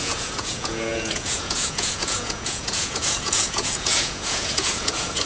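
Hand trigger spray bottle of WD-40 being pumped over and over, a quick series of short hissing squirts at about two to three a second.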